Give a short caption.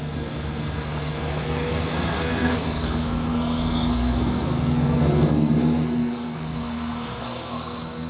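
East Midlands Railway Class 170 Turbostar diesel multiple unit pulling out of the platform past the listener.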